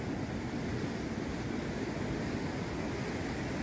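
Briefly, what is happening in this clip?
Rough Mediterranean surf breaking and washing over stone breakwater blocks, with a continuous rush of water and wind buffeting the microphone.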